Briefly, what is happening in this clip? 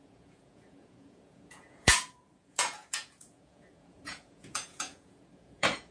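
Metal food tin and cutlery clicking and clinking.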